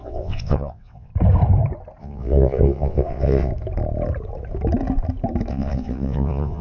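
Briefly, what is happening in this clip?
Muffled sound recorded with the camera under the river's surface: a heavy low rumble of moving water and gurgling, with low wavering tones and small clicks.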